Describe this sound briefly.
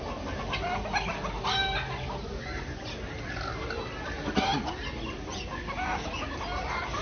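Chickens clucking in a mixed flock of fowl, with repeated louder calls over a busy background of bird noise.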